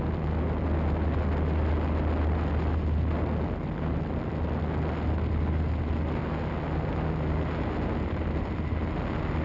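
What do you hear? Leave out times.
Mudry CAP 10's four-cylinder Lycoming piston engine and propeller droning steadily in flight, heard on board with airflow rush. The low hum dips slightly a few times.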